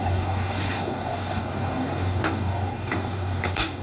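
Metal spoon stirring thick curry masala in a pressure cooker pot, with a few sharp clinks of the spoon against the pot in the second half, the last the loudest. A steady low hum runs underneath.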